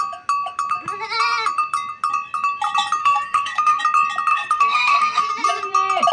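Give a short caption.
A pen of goats bleating again and again, short arching calls from several animals at once, some overlapping.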